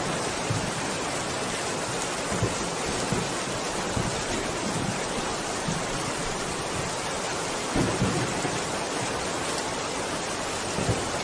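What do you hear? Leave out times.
Steady heavy rain, with low rolls of thunder swelling and fading several times.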